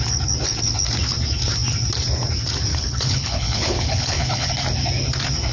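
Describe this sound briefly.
Small dog panting after a run, with scattered footsteps crunching on a gravelly dirt road.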